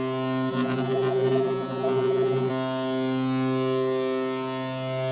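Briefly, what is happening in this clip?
Laval Rocket's hockey goal horn, the same model as the Colorado and Vegas horns, sounding one long, steady blast.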